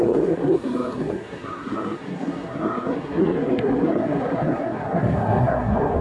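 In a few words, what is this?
wheel loader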